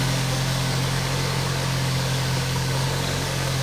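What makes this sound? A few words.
car engine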